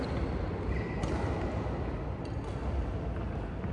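Steady low rumble of a large indoor sports hall, with a few sharp, scattered taps of badminton rackets striking shuttlecocks.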